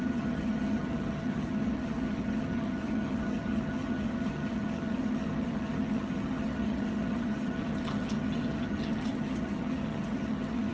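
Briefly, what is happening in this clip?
CNC lathe turning a large metal ring under flood coolant: a steady machine hum with a few constant higher tones, over the hiss and splash of coolant spray.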